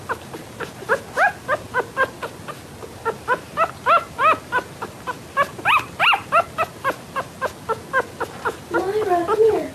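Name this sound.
puppy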